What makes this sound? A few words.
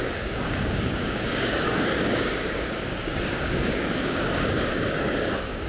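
sea waves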